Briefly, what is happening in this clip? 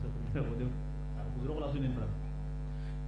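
Steady electrical mains hum on the microphone's sound system, a low buzz with many evenly spaced overtones.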